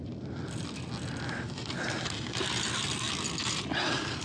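Conventional casting fishing reel, a Shimano Torium 30HG, being cranked under load while fighting a sturgeon, its gears ratcheting and clicking, with louder patches in the middle.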